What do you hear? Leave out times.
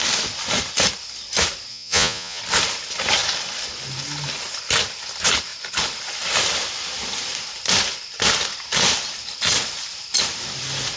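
A hand tool chopping through weeds and grass.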